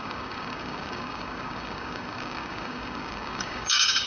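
A steady hiss, then near the end a single sharp metallic clink as steel tweezers are set down on the hard lab bench.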